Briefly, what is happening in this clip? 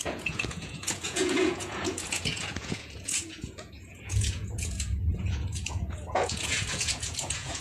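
Scattered light clicks and taps of hands peeling lychees and handling metal bowls.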